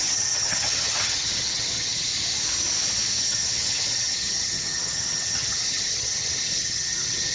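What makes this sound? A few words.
insects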